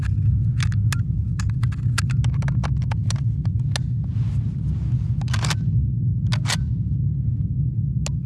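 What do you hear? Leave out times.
Footsteps crunching in snow: irregular sharp crunches and clicks over a steady low rumble.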